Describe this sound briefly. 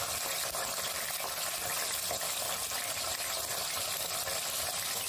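Whole garlic cloves, shallots, red chillies and candlenuts sizzling steadily in shallow vegetable oil in a frying pan.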